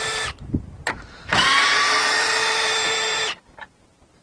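Hilti 12-volt cordless screwdriver whining at steady speed in two runs on the fasteners at a truck's headlight. The first run stops about half a second in. After a couple of short clicks, a second run winds up about one and a half seconds in, holds steady for about two seconds and stops suddenly.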